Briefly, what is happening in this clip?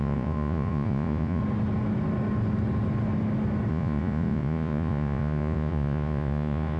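Ford Focus Mk1 1.6 16v four-cylinder engine held at about 6000 rpm near top speed, heard inside the cabin as a loud, steady drone mixed with road and wind noise, while the car slowly gains speed toward 200 km/h.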